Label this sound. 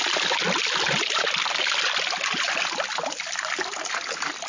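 stream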